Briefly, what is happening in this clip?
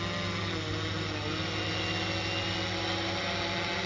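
Steady hum of small electric propellers spinning.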